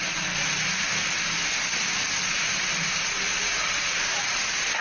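Masala paste and ground spices frying in oil in a pan: a steady sizzle, with a short click near the end.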